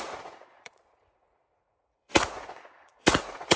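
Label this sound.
pistol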